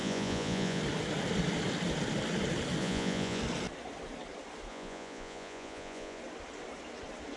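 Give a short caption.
Creek water rushing over rocks at a small cascade.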